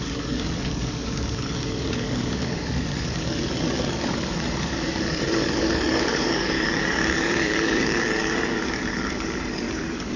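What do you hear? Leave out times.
A pair of N-scale Minitrix V160 diesel locomotives running in double traction.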